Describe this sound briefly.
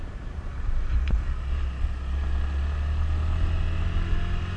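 Suzuki GZ150's single-cylinder four-stroke engine running on the move, with wind and road noise.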